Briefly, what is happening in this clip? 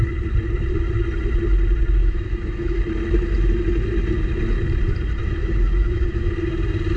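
Motorcycle engine running steadily under a low rumble of wind and road noise.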